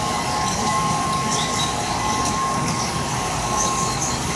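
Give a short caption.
Steady mechanical rumble of a self-control plane amusement ride running, with a steady whine and scattered short high chirps.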